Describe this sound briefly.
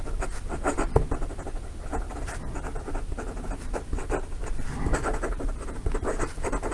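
Fountain pen nib scratching across notebook paper in quick handwriting: a faint, irregular run of short pen strokes with small gaps between letters and words. The feed keeps up with the fast writing, though the ink feels a bit dry.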